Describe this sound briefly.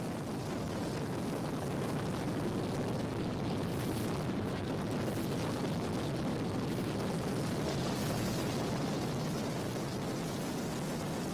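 Drift cars' engines and tyres, a steady, dense noise with wind buffeting the microphone.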